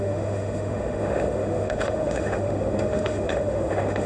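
Steady hum and murmur of a shop's background noise. A single sharp click comes about two seconds in, with a few fainter clicks and rustles around it.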